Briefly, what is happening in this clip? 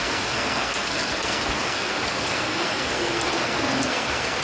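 Steady rain falling on leaves: an even hiss with scattered sharp ticks of single drops.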